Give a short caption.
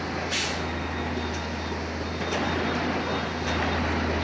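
Railway track tamping machine at work.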